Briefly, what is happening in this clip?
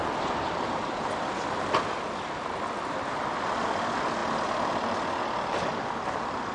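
Steady road traffic noise from passing cars and buses.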